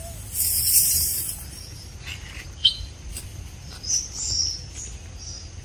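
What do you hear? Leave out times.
Forest ambience: a faint steady high insect drone, with scattered short bird chirps.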